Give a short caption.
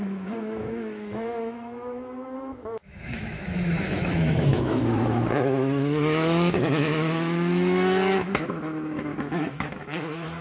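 Rally car engines revving hard on a tarmac stage, several passes in a row, each ending in an abrupt cut. In each pass the engine pitch climbs and drops back again and again as the car changes gear, and in places falls away as it slows.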